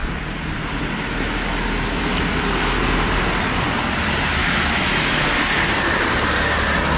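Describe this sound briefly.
Road traffic passing.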